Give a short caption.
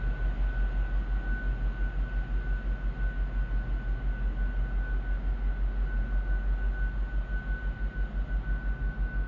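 M62-series diesel locomotive running with a heavy, evenly pulsing low throb.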